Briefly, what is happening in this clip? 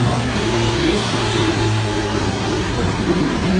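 Street traffic noise: motor vehicle engines running with a steady low hum whose pitch shifts a little, under a constant wash of city noise.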